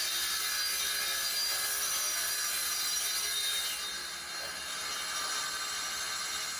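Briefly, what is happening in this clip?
Vertical panel saw cutting a sheet of plywood: the circular blade's high-pitched whine over the steady noise of the cut.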